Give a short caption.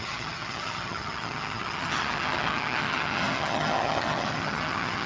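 A car passes along the road.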